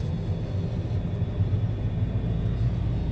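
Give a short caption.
Steady low drone of a Hyundai car's engine and tyres heard from inside the cabin while driving slowly.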